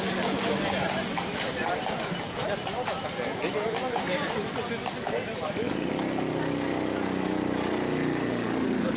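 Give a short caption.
A horse's hooves clip-clopping on the asphalt as it walks past pulling a carriage, among crowd voices.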